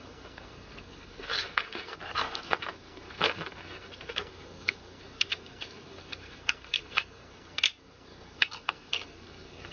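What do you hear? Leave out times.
Close-up crunching and chewing of crisp breaded fried chicken tenders.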